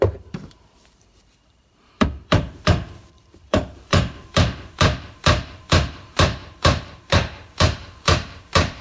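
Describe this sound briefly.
Claw hammer driving nails into a stained wooden plywood box.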